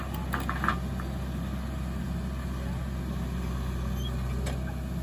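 Diesel engine of a JCB 3DX backhoe loader running steadily as its backhoe bucket digs into soil, with a few sharp knocks in the first second.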